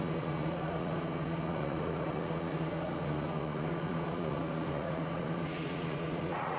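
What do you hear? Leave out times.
Automotive carpet thermoforming line running: a steady machine hum with a strong low drone and several faint high whines.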